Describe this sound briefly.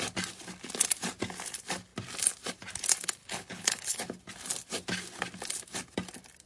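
Purple slime squeezed and kneaded by hand: dense, irregular sticky crackles and pops as air pockets burst and the slime pulls off the fingers.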